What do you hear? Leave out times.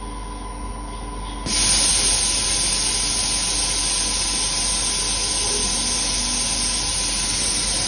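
CNC mill spindle spinning nylon stock in a scroll chuck as a vertical lathe while a gang-mounted turning tool profiles it, with a steady machine whine.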